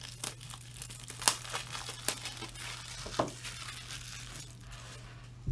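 Plastic packaging crinkling and tearing as a pack of top loaders, rigid plastic card holders, is opened, with scattered sharp crackles. A low thump near the end.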